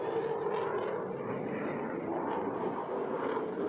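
Steady, loud jet noise from an RAF Eurofighter Typhoon in flight, its two Eurojet EJ200 turbofans.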